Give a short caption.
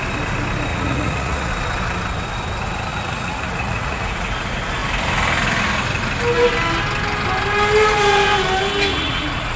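Street traffic rumbling steadily.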